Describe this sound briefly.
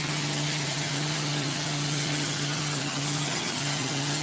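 IH 1066 pulling tractor's turbocharged six-cylinder diesel at full load, dragging the weight-transfer sled down the track on a full pull.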